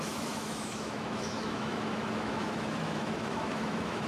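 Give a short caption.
Traffic and idling-engine noise with a steady low hum.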